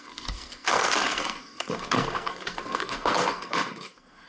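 Plastic tackle packages being handled and set down on a wooden table: crinkling and clacking of blister packs in several irregular bursts, the strongest about one, two and three seconds in.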